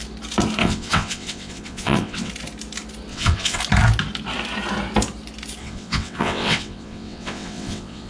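Kitchen handling sounds: scattered taps and knocks on the counter and bowl, the loudest about three and a half seconds in, with paper rustling as small stevia packets are torn open and handled.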